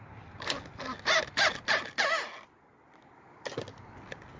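A crow cawing, a quick run of about five or six loud caws a second or so in, followed by a single sharp click near the end.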